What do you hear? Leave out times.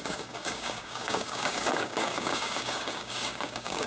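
Sheets of posterboard handled and folded by hand: irregular rustling and crinkling with sharp paper snaps and taps.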